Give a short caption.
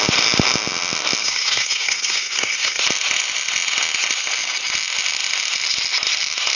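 Wire-feed welder arc crackling steadily as a steel bushing collar is welded onto the blade's angle pivot.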